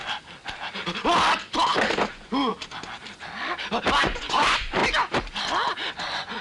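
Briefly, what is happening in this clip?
Kung fu film fight: the fighters grunt, pant and shout in short bursts, over a run of sharp dubbed punch and kick impacts.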